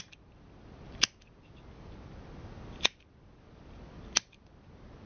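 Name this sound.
lighter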